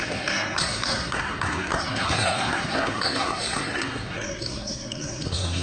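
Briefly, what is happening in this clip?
A basketball being dribbled and bounced on the hardwood floor of a school gymnasium during a game, mixed with players' and spectators' voices calling out across the court.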